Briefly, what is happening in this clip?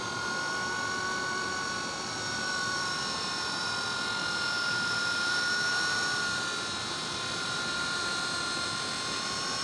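Electric GAUI Hurricane 200 RC helicopter spooling up.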